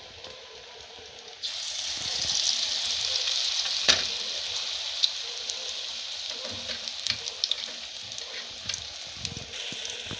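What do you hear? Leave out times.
Gram-flour-battered cauliflower florets deep-frying in hot oil in a kadai: a steady sizzle dotted with crackling pops.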